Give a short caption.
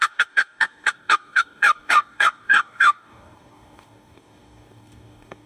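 Wild turkey calling loudly.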